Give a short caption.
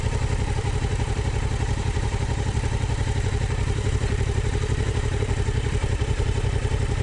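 Yamaha MT-07's parallel-twin engine running at low riding speed.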